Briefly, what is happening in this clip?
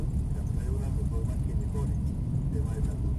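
Car cabin noise while driving downhill: a steady engine and tyre rumble, with muffled talk, likely from the radio, running underneath.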